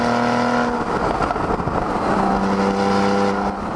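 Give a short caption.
Porsche 911 (991) Carrera flat-six through an aftermarket stainless steel valved exhaust, heard close to the tailpipes on the move.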